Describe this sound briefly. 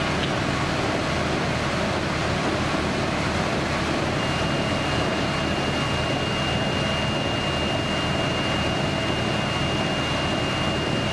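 Steady drone of parked fire engines' diesel engines idling.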